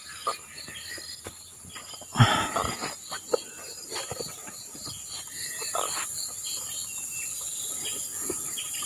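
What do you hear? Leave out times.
Insects chirping steadily.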